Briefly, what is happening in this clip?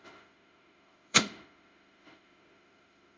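Solenoids in a National NV-7200 top-loading VHS VCR clacking as the transport switches between modes such as review and cue.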